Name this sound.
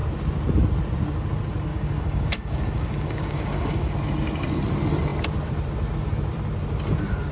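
boat engine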